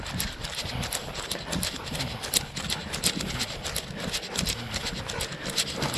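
Running footsteps on a gravel path, close to the microphone: a quick, steady run of crunching footfalls with many small sharp clicks of stones.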